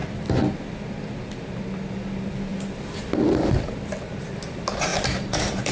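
Cardboard box being opened by hand: fingers scratching and peeling the sticky seal dots on the top and prying up the lid flap, in scattered clicks and scrapes that come thickest near the end. There is one dull thump about halfway, over a steady low hum.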